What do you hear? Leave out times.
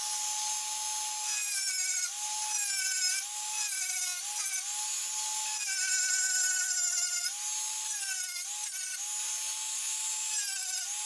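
Dremel rotary tool with a cut-off disc cutting grooves into a wooden plaque: a steady high whine whose pitch dips briefly again and again as the disc bites into the wood, over a hiss of cutting.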